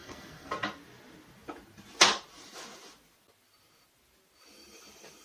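Wooden bars and a small wooden block knocked and set down on a tabletop: a few sharp wooden knocks, the loudest about two seconds in, then quieter handling.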